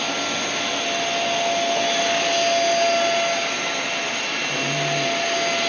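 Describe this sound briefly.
Corded vacuum cleaner running steadily: a constant motor whine over the rush of air, with its floor head on a parquet floor.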